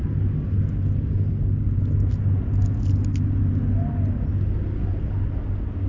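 A steady low engine hum, like a motorboat running at a distance. About two and a half seconds in come a few faint clicks from the squid jig and line being handled.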